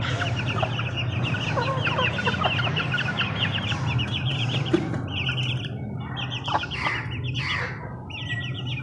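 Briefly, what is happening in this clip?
Aseel chickens clucking in short, irregular calls.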